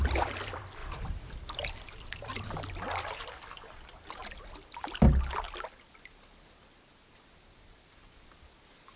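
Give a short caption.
Paddling a Swift Adirondack Packboat solo canoe.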